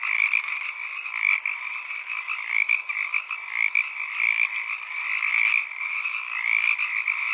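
A dense, unbroken chorus of many small animals calling over one another, the calls swelling in quick, overlapping pulses.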